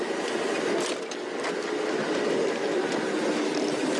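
Open safari vehicle's engine running as it drives over rough bush ground, with occasional knocks and rattles from the vehicle.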